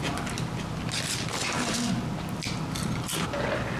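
Close-up chewing of a mouthful of veggie sub, with wet mouth sounds and irregular crunchy clicks that grow louder in the middle. There are a couple of sharp clicks near the end.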